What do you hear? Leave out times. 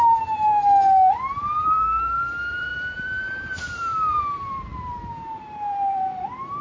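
Fire tanker truck's siren wailing as the truck drives off.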